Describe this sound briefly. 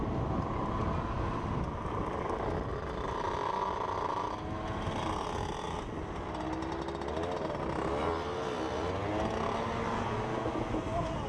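A 50cc two-stroke dirt bike engine running under way, its pitch rising and falling over and over as the throttle opens and closes, with a steady rumble of wind on the microphone.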